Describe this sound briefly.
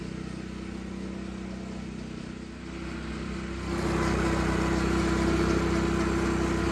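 A California Trimmer 20-inch seven-blade reel mower mowing without a grass catcher, its Honda GX120 single-cylinder four-stroke engine running at a steady speed. It grows louder and fainter in turns as the mower moves nearer and farther.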